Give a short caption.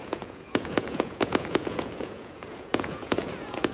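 Aerial fireworks bursting overhead: a dense, rapid crackle of popping stars throughout.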